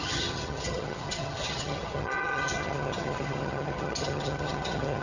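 Hand vegetable peeler scraping a raw potato in short, irregular strokes. A single short horn-like toot sounds about two seconds in and is the loudest thing heard.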